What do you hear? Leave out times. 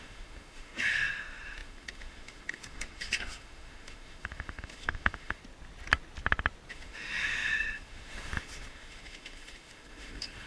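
Gloved hands and climbing gear scraping and knocking on rock during a rock climb, with metal gear clinking in many short clicks.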